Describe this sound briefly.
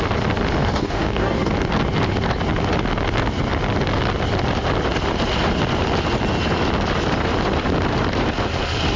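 Motorcycle engine running steadily at cruising speed, with wind buffeting the bike-mounted camera's microphone.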